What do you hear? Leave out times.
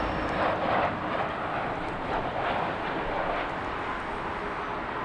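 Jet airliner engines.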